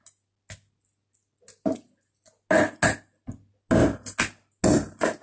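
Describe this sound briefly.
Kitchen knife chopping through raw chicken pieces onto a wooden cutting board: an irregular string of thuds and knocks, some in quick pairs, with short pauses between.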